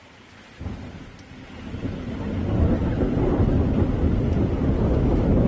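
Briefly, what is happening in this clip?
Light rain falling as a faint steady hiss.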